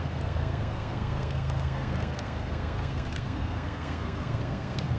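An engine running steadily at idle, a low even hum, with traffic-like background noise and a few light clicks.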